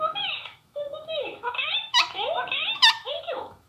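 Indian ringneck parakeet chattering in quick, high, squeaky talk-like babble, with two sharp shrill squawks about two and three seconds in.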